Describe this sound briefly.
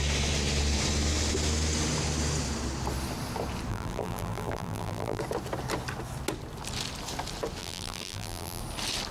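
A car passes by.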